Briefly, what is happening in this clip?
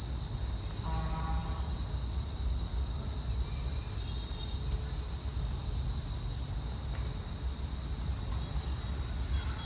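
A steady, high-pitched drone of insects shrilling in the park trees, unbroken throughout, over a low rumble.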